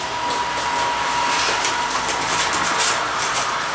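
Plastic packaging rustling and crinkling as a bagged plush toy is handled, over a steady background hiss. A faint steady whine runs through the first half.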